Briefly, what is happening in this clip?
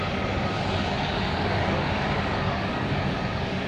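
Airbus A330-300's Rolls-Royce Trent 700 turbofan engines running steadily as the airliner rolls along the runway, a continuous jet noise with a faint high whine in it.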